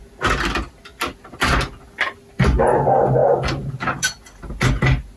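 Sharp clicks and knocks of HO-scale model freight cars being picked up and set down on a foil-faced foam layout board. A longer pitched sound lasts about a second and a half in the middle.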